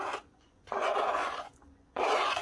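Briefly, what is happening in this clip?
Knife scraping diced red onion across a plastic cutting board into a glass bowl: a few light clicks.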